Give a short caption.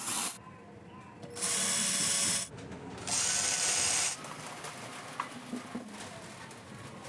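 Cordless drill running in three short bursts against the steel front panel of a plywood amplifier case, fixing the panel to the wooden frame.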